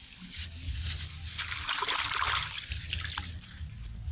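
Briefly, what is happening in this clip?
Wet hands handling a clear plastic bag beside a pool of muddy water.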